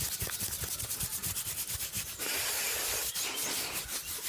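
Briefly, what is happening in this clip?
A hand scratching a wolfdog's belly fur close to the microphone.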